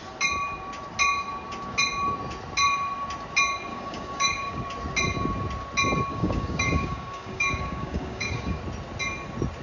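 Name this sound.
train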